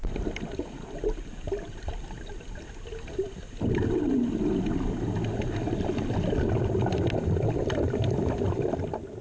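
Muffled water sloshing and gurgling around an underwater camera, louder from about four seconds in, with scattered sharp clicks.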